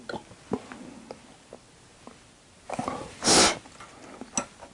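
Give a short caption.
Eating-table sounds from a person at a meal.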